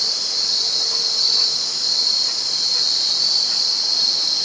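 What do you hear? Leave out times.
A steady, high-pitched chorus of insects such as crickets chirring, pulsing slightly.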